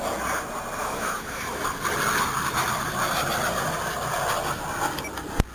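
A jet aircraft flying past at an air show, its engine noise a steady rushing that grows somewhat louder about two seconds in. A single sharp click near the end.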